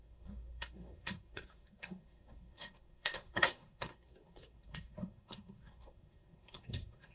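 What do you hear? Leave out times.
Irregular small metallic clicks and taps of a knife clamp being handled as a kitchen knife blade is fitted in it and its screws are turned with a screwdriver.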